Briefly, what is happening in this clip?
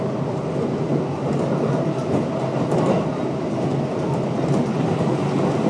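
Kintetsu 1026 series electric train (Hitachi GTO-VVVF) running at speed between stations: a steady rumble of wheels on rail.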